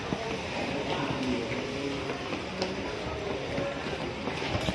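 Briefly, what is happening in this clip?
Shopping-mall ambience.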